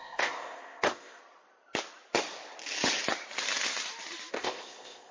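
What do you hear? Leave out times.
Consumer fireworks going off.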